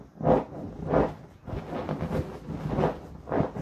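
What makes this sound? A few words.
inflatable toy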